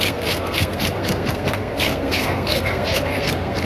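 Scales being scraped off a whole ruby fish with a hand scaler: quick, rhythmic rasping strokes, about three or four a second.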